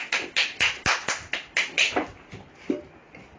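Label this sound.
clapping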